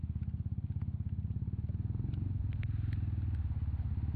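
KRY 200 dirt bike's engine running steadily under throttle as it wades through floodwater, its note rising a little about two seconds in, with a few sharp clicks over it.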